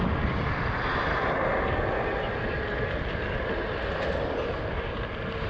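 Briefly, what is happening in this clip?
Zero 11X electric scooter's hub motors whining as it rides, the pitch gliding up and down with speed, over wind and tyre rumble on the chest-mounted microphone.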